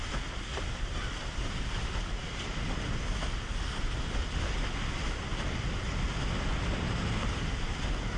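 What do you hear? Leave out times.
Strong wind buffeting an action camera's microphone, over water rushing and splashing against the hull of a windsurf raceboard sailing fast through chop.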